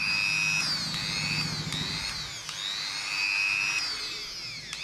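Pro Cut Hero electric rotary tool running with no bit cutting, a high whine whose pitch rises and falls several times, then fades near the end.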